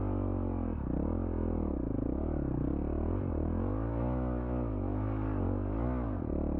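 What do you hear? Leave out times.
Honda CRF450RL's single-cylinder four-stroke engine, breathing through a Yoshimura RS-4 full exhaust, revving up and down over and over as the bike is ridden off-road.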